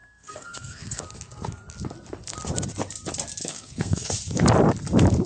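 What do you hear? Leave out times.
A person running with a phone in hand.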